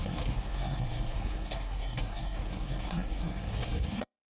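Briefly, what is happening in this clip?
Four-cylinder Dacia car engine of a home-built tractor running steadily.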